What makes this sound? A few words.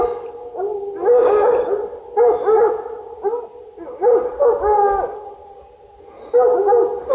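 hound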